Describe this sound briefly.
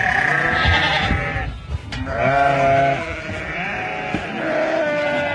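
A large flock of sheep bleating.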